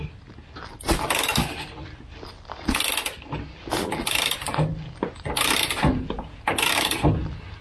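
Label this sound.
ratchet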